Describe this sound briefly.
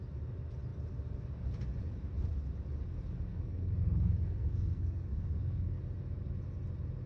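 Diesel engine of a Volvo 8700 bus running, heard from inside the bus.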